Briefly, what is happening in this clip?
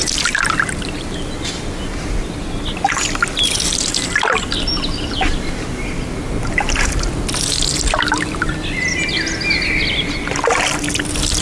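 Canoe paddle strokes on calm water.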